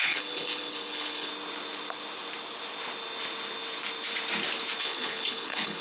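Scuffling and scattered light tapping as a large dog and a kitten tussle at a carpeted cat tree, with a short loud rustling burst at the start.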